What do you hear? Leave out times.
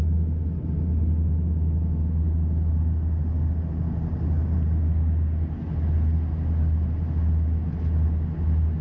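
Cabin noise of a Bombardier Dash 8 Q300's turboprop engines and propellers on final approach: a loud, steady low drone.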